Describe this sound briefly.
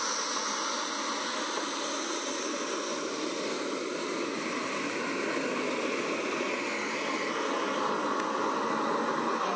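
JetCat 200 model gas turbine in a BVM Ultra Bandit radio-controlled jet, running at low power while it taxis on the ground. It is a steady rushing hiss with a thin high whine that drifts in pitch.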